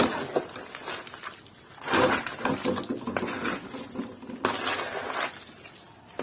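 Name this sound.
spoon scraping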